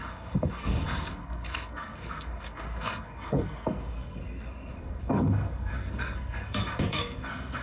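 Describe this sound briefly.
Food-preparation handling sounds.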